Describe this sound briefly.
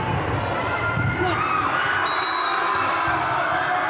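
Volleyball rallies in a sports hall: the ball is struck and hits the floor with sharp smacks, while a crowd of young spectators shouts and cheers without a break.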